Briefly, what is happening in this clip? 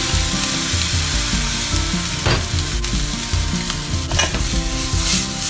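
Fried rice sizzling in a frying pan while a flat spatula stirs, tosses and scrapes it, with many sharp clicks of the spatula against the pan.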